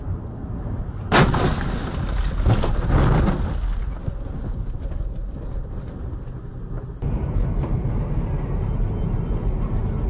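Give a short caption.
A car crash heard from inside the car.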